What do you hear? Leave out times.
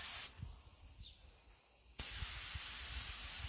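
Compressed-air gravity-feed spray gun spraying gold paint, a loud hiss in separate bursts as the trigger is pulled and let go, with quieter gaps between.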